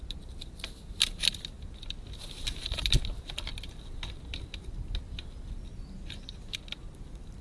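Crows' beaks pecking and tapping at a fat-filled coconut shell feeder on a plastic tub: irregular sharp clicks and scrapes, busiest in the first half, with a louder scuffle about two and a half seconds in.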